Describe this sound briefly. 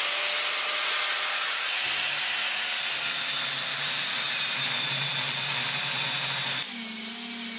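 A few scattered metal knocks.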